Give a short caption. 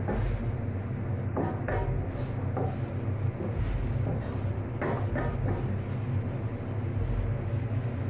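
Wooden spatula stirring vegetables in an aluminium wok, scraping and knocking against the pan at irregular moments, over a steady low hum.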